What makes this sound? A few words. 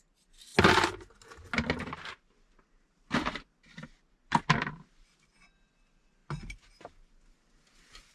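knocks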